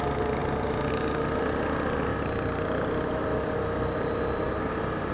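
ATV engine running steadily while riding a gravel trail. It cuts off abruptly near the end.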